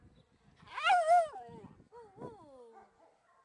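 A dog whining: a loud, wavering yelp about half a second in, followed by softer whines that slide down in pitch.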